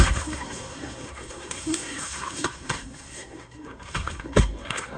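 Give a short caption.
Cardboard box and packaging being handled, a rustling and scraping broken by a few sharp knocks.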